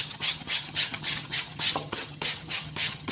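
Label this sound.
hair rubbing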